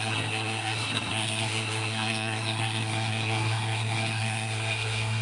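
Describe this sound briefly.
New Holland 1545 combine harvester running steadily while harvesting rice, its engine and threshing machinery making a constant low drone.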